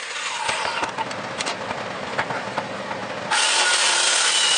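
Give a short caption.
Handheld circular saw cutting through a thick walnut slab in three stretches.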